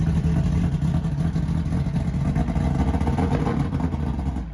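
Old carbureted outboard motor on a bass boat, cowling off and run dry without cooling water, running steadily at a fast idle with a clattery note, then shut off abruptly just before the end.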